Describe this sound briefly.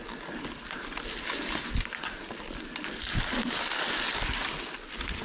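Bicycle riding over a rough, wet dirt track.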